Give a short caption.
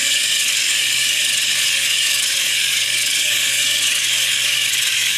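Battery-powered Thomas Wooden Railway Lady engine with all-wheel drive: its small electric motor and gear train whir steadily as it climbs a plastic track incline.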